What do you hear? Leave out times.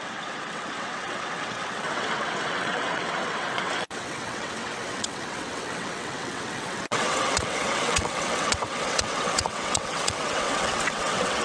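A run of short cuts of open-air wok cooking beside a rushing stream: steady water noise throughout.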